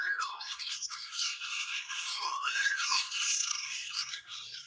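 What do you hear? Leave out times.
Many cage birds of mixed species in an aviary chirping, twittering and squawking together in dense overlapping chatter.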